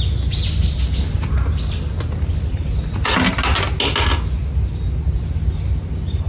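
Coins tossed into a shrine offertory box: a quick cluster of bright metallic clinks, lasting about a second, midway through.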